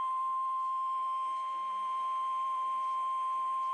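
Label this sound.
weather radio alert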